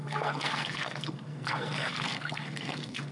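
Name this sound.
water splashing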